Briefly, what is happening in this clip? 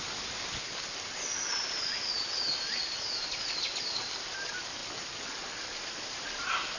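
Steady rush of running water, with birds calling over it.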